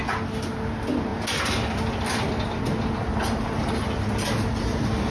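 Restaurant kitchen ambience: a steady low hum with a few sharp knocks and clatters, the loudest about a second in.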